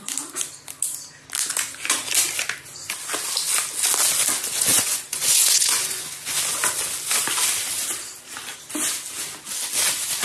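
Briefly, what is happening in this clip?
Plastic bags and cardboard packaging being crinkled and handled as items are unpacked.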